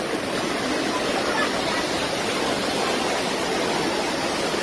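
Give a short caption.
Muddy floodwater rushing in a fast torrent, a steady unbroken rush of noise.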